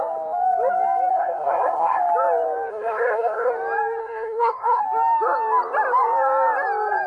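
A pack of sled dogs howling together, many voices overlapping and sliding up and down in pitch, with shorter yelps mixed in from about four and a half seconds in.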